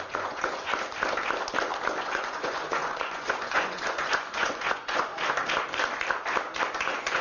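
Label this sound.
applause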